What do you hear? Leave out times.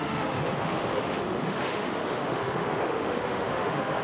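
Boeing 737-800's twin CFM56 turbofan engines on final approach as the jet flies past.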